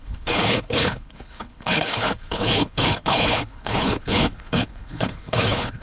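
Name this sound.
ice auger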